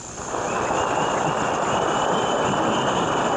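Studio audience applauding steadily, starting about half a second in.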